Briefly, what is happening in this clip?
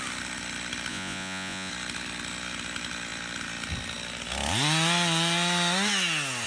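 Stihl two-stroke chainsaw held at full throttle, cutting through limb wood, its pitch dipping as the chain bites.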